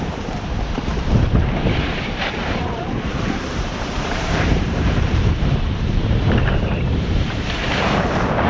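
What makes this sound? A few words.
wind noise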